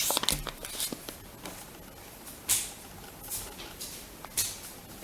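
Paper bag of flour being handled, giving scattered crinkles and rustles with a few soft knocks.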